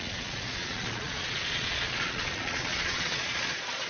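A steady hiss of noise with no distinct events, swelling a little in the middle and easing near the end.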